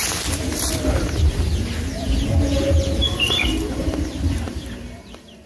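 Outdoor ambience with birds calling faintly: a few short high chirps and softer low calls. Low rumbling thumps sound on the microphone throughout, and all of it fades out a little after five seconds in.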